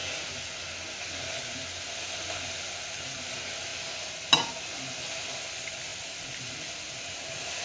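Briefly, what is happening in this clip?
Steady sizzling hiss from a hot, steaming pot on the stove.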